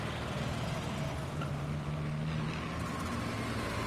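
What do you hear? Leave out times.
Classic race car engines revving as the cars accelerate past one after another, each engine note climbing in pitch as it pulls away.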